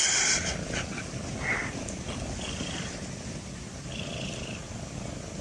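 Grey-and-white domestic cat purring steadily and softly while its nose and chin are touched. A brief loud burst of noise cuts in just after the start.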